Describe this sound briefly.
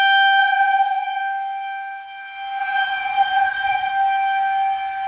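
Federal Signal 2001-130 rotating outdoor warning siren sounding a tornado warning.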